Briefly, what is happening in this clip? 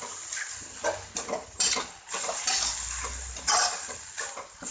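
Metal spatula stirring and tossing cabbage and greens in a wok as they sizzle, with irregular scrapes and clacks of the spatula against the pan.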